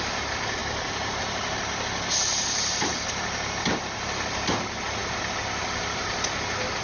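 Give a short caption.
Fire truck's diesel engine idling steadily.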